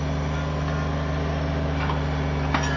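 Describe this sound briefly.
Kubota BX23S compact tractor's three-cylinder diesel engine running steadily while its front loader works a trenching bucket into the ground to pry out a tree stump. Occasional sharp knocks and short high chirps sound now and then over the engine.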